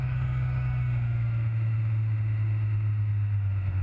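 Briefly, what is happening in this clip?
Rotax 503 two-stroke twin engine of a Hy-Tek Hurricane 103 ultralight driving its three-blade pusher propeller.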